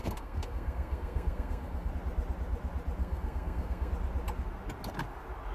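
Starter cranking the Smart Fortwo 451's 1.0-litre three-cylinder petrol engine for about five seconds without it firing, stopping near the end, with a few light clicks. A crank-no-start: the engine turns over but won't run, a fault put down to a lack of compression.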